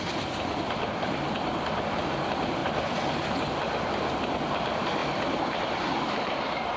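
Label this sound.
train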